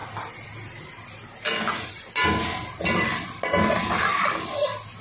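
Slotted metal spoon stirring and scraping dry vermicelli around a metal pot in a little hot oil, starting about one and a half seconds in, with two sharp metal-on-metal clinks. The vermicelli is being dry-roasted to light brown.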